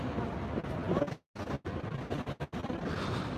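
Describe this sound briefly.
Street ambience through a phone microphone.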